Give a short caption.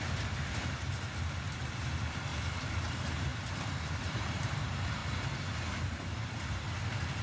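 Freight train of silo tank wagons rolling slowly past, a steady low rumble with no distinct wheel clicks.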